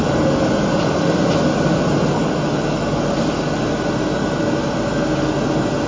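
Steady whirring hum of a CNC mill-turn machine running, its milling spindle turning a corncob roughing cutter, with a few faint steady tones in the hum.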